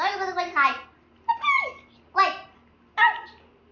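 A small child's voice making four short, high-pitched utterances, each falling in pitch, with the rhythm of speech but no clear words.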